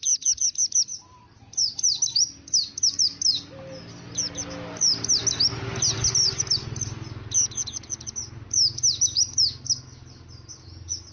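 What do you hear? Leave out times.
Mountain white-eyes singing.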